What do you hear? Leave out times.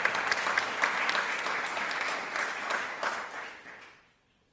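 Audience applauding.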